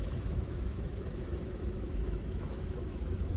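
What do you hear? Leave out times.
Xiaomi Mi 1S electric scooter riding slowly over paving stones: a steady low rumble of tyres and wind on the microphone.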